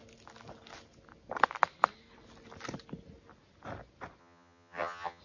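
Footsteps crunching on a forest path, short uneven crunches about once a second, the loudest cluster about one and a half seconds in.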